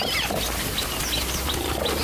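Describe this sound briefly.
Warthogs feeding in grass: many short crackles and clicks of grass being cropped and chewed amid rustling, with small grunts. A few brief high-pitched calls sound over a low steady hum.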